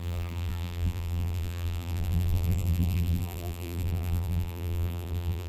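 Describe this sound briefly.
Bicycle riding noise: a steady low rumble of wind buffeting the microphone and tyres rolling over paving, with faint voices in the background.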